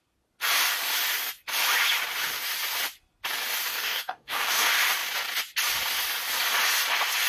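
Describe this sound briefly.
Compressed-air blow gun hissing as it blows dust out of a walk-behind tractor's cylindrical paper air filter.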